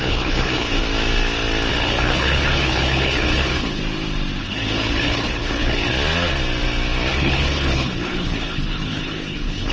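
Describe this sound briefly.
Yamaha YFZ450's single-cylinder four-stroke engine under hard riding, its revs rising and falling repeatedly as the throttle is worked, with several sharp rev-ups.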